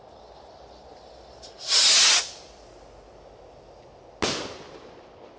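Small consumer skyrocket in flight: a loud rushing hiss lasting well under a second, then, about two and a half seconds later, a single sharp bang as its small burst charge breaks open the star shell, with a short echoing tail.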